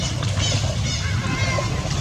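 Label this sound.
monkey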